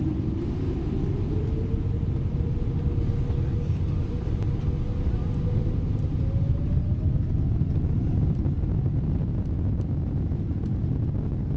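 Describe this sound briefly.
Boeing 777 takeoff roll heard from inside the passenger cabin: a steady, heavy rumble of the engines and the runway.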